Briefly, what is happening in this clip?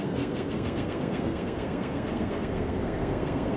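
Steady low rumble of wind on the microphone and surf, with faint rapid gritty scraping as a metal razor clam gun is twisted and pushed down into wet sand.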